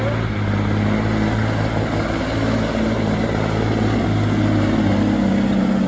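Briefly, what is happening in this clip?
Hot street semi truck's diesel engine running wide open under heavy load as it drags a weight-transfer sled down a dirt pulling track, a deep steady drone that grows a little louder as the pull goes on.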